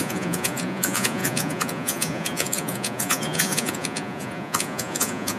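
Typing on a computer keyboard: a run of irregular key clicks with short gaps between words, one sharper click about a quarter of half a second in.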